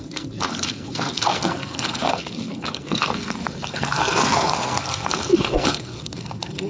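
A mesh keep net full of live tilapia being hauled out of the water: splashing and water streaming out through the netting, with irregular clicks and rustles of the wet mesh. The water rush is heaviest from about three and a half to six seconds in, then dies down as the net comes to rest.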